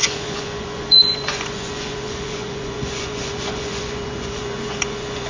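A few light clicks and scrapes of a plastic spatula against a nonstick frying pan with a flatbread frying on high heat, over a steady low hum.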